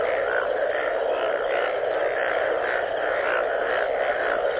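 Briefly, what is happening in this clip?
Mating chorus of many Indian bullfrogs calling at once.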